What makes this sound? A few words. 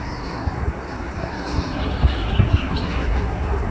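songbird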